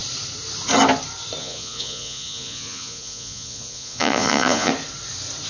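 A metal frying pan knocking and clattering on a gas stove's grate: one short clunk about half a second in, a quick cluster of knocks around four to five seconds, and a louder clatter near the end.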